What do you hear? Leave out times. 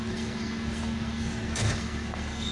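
A motor vehicle running steadily.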